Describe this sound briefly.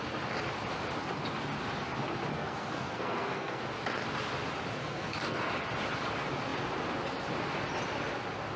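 Several heavy hydraulic excavators working rubble, their diesel engines running steadily.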